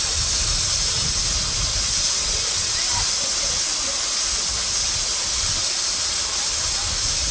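Steady steam hiss from the standing JNR Class 8620 steam locomotive No. 8630, steam venting from the small exhaust pipe beside its chimney, over a low rumble.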